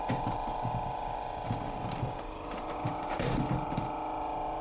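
Artin 1:10 Nissan 350Z RC drift car switched on and running in reverse, giving a steady whining tone. Small knocks come from hands handling the plastic body, with one sharper click about three and a half seconds in.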